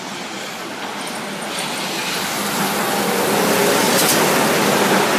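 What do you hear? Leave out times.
Street traffic growing louder as a vehicle comes near.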